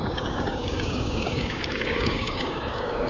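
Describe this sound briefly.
Wind rushing over the bike-mounted microphone and tyres rolling over a dry dirt forest trail as a hardtail e-mountain bike rides downhill.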